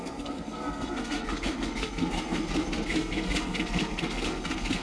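Machinery running: a steady low hum with a fast, regular clicking clatter.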